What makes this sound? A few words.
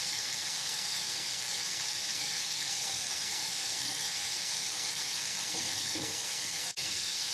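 hiss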